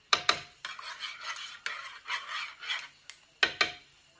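Metal spoon clinking against a pan, with scraping and stirring between the knocks. The sharpest knocks come about a third of a second in and again near the end.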